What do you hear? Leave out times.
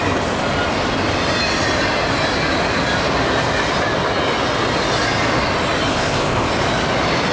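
Double-stack intermodal freight cars rolling past at speed: a steady noise of steel wheels on rail, with clicks from the wheels and light, high wheel squeal coming and going.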